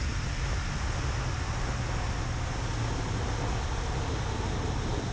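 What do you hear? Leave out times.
A 2018 KTM Duke 390's single-cylinder engine and exhaust running at a steady high speed inside a road tunnel, mixed with wind rushing over the camera's microphone. The sound is loud and even, with no revving up or down.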